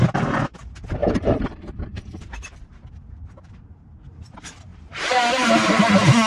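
Power tool cutting the rusted sheet metal of a truck's cab corner. It starts with short cuts and scattered clicks, then from about four and a half seconds in makes a longer, louder cut with a wavering whine.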